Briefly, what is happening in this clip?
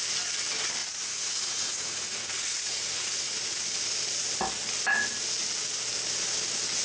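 Oiled sirloin steak searing in a cast iron skillet heated to about 600 °F.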